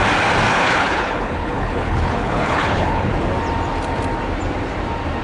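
Boeing 777's two turbofan engines at takeoff power during the takeoff roll: a steady jet roar with a faint constant whine, swelling louder right at the start and again about two and a half seconds in.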